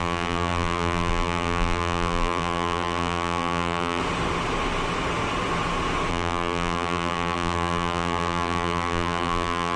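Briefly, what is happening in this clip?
Steady cabin noise of a small aircraft in flight: engine and airflow noise with a constant hum.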